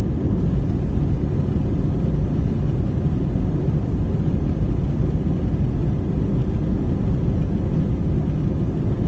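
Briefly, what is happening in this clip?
Airbus A320 cabin noise heard from a seat behind the wing during the climb after takeoff: a steady, deep rumble of the engines and rushing air.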